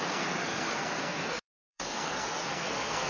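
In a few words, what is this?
rain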